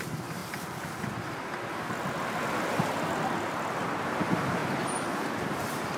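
Steady road traffic noise: an even hiss of passing cars, swelling slightly after a couple of seconds.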